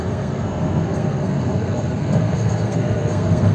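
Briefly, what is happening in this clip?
Konstal 105Na tram running along its track.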